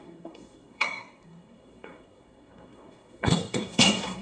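Wok and metal spatula clanking: one sharp ringing clink about a second in, then two loud clanks a little after three seconds in as the wok goes back onto the gas stove.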